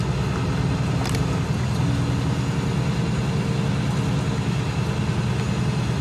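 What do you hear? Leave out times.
An engine running steadily at idle, a low even drone.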